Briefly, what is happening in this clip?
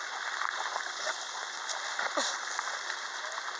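Steady outdoor hiss with scattered light clicks and rustles.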